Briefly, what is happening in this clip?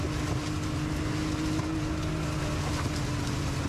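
Can-Am Maverick X3 Turbo side-by-side with snow tracks, its turbocharged three-cylinder engine running steadily under load with a constant low drone, heard from inside the cab while it pushes through snow-covered stalks.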